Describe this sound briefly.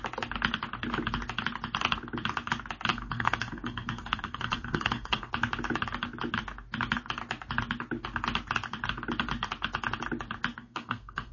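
Mstone Groove T mechanical keyboard with full-lubed Milky v2 45 g linear switches being typed on quickly with both hands: a dense, continuous stream of soft keystrokes with no pauses.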